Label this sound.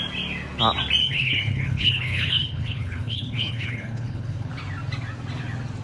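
bulbul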